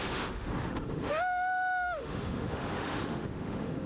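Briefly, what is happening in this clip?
Heavy wind buffeting a hand-held action camera's microphone during a fast cable-controlled drop from a tower.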